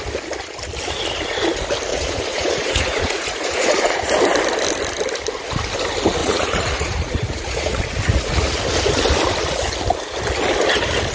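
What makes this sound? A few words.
waves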